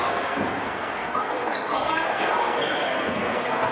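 A basketball bouncing on a hardwood gym court amid a steady hum of voices, with a few short high squeaks of sneakers on the floor.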